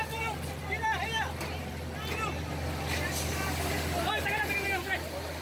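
Several people's voices calling out and talking over a steady low engine drone.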